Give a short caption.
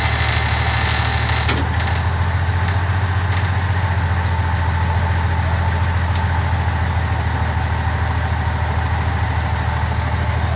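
Crane engine running steadily at a low, even pitch while it holds and lowers a heavy load.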